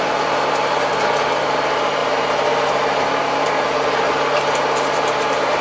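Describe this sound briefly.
Kubota 75-horsepower tractor's diesel engine running steadily under way, heard from inside the closed cab.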